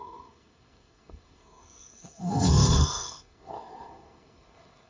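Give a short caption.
A man snoring in his sleep, picked up by a phone microphone inside a truck.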